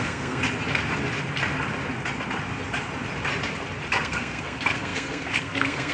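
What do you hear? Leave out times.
Sri Lanka Railways Class M2 diesel-electric locomotive running past at close range.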